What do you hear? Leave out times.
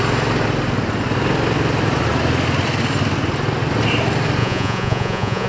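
Motorcycle engine running steadily amid city traffic.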